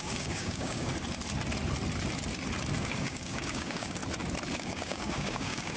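Industrial shaft shredder running under load as it chews up a motorcycle: a steady, dense grinding din of the machine with crackling and crunching of metal and rubber being torn.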